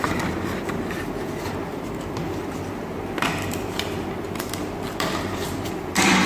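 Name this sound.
plywood sheet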